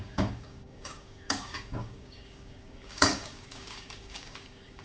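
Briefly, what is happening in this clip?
A metal utensil knocking and scraping against a metal pot while ingredients are mixed by hand, in irregular clinks.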